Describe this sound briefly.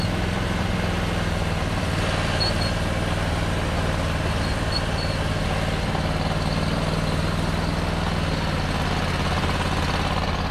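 Engine of an Argo Aurora 8x8 amphibious ATV on half tracks running steadily as the machine drives.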